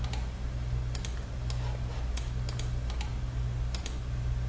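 Computer keyboard keys and mouse buttons clicking in scattered, irregular taps during text editing, over a steady low hum.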